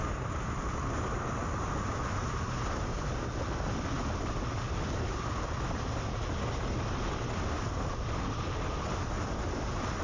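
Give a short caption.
Honda ST1300 Pan European ridden at road speed: a steady low engine drone with wind rushing over the microphone. The drone shifts slightly in pitch a few times.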